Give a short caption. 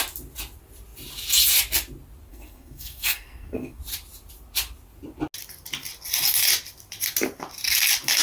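Dry onion skin being peeled and torn off with a small knife: a run of short, scratchy rasps.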